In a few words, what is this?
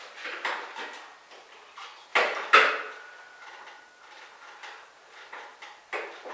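breathing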